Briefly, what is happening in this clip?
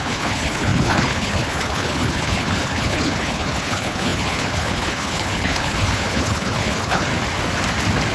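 Heavy rain mixed with hail pelting the ground and nearby surfaces: a steady, dense hiss with scattered sharp ticks of hailstones striking.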